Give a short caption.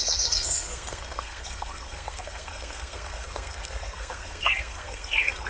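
Wild birds singing.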